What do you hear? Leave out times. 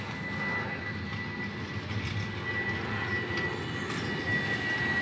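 Airbus A319 airliner climbing out after takeoff: a steady jet rumble that grows slightly louder, with a thin steady high whine over it.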